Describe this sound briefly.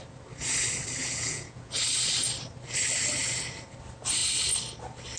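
A person breathing close to the microphone.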